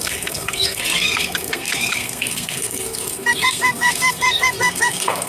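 Indian ringneck parakeet calling: a few rising-and-falling whistled chirps, then a quick run of about nine short, identical squawks, about six a second, with scattered sharp clicks around them.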